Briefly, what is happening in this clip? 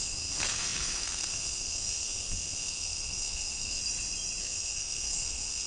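Chorus of crickets and other insects, trilling steadily in several high-pitched layers.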